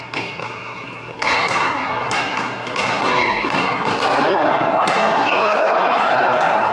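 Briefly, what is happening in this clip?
Badminton rally.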